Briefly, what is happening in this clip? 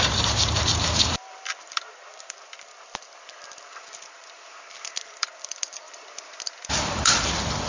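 Ratchet wrench clicking and metal tools knocking as the replacement alternator is bolted into place, in scattered sharp clicks over a steady low hum.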